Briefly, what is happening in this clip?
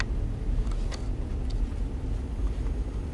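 Freight train passing, led by a single Norfolk Southern GP38-2 diesel-electric locomotive: a steady low rumble of engine and wheels.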